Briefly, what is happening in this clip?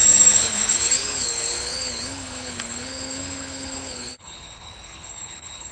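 Small electric motors and propellers of foam RC planes whining in flight. The pitch rises and falls with throttle and as the planes pass closer.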